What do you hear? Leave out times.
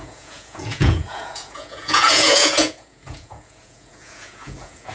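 Kitchen handling sounds from dishes and utensils.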